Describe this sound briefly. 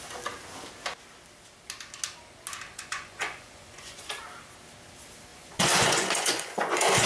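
Kohler XT7 173cc engine cranked over by repeated pulls on its recoil starter rope, loud clattering runs that come in bunches.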